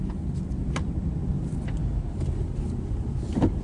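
Car cabin noise while driving: a steady low rumble of engine and road, with a couple of faint clicks.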